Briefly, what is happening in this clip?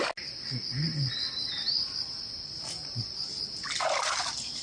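Stream water splashing and sloshing a few times as a man wades and works a cast net through it.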